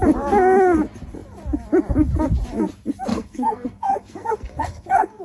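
Dalmatian puppies, 13 days old, squeaking and whimpering in a string of short high cries, with one longer cry about half a second in that rises and falls in pitch. A puppy is being roused from sleep by handling.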